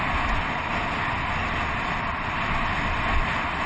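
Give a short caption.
Steady wind noise on the microphone mixed with the rumble and rattle of a mountain bike rolling over a dirt road.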